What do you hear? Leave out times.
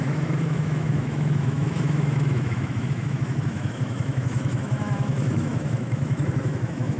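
Motorcycle engine running steadily under way, a constant low drone, with street traffic noise around it.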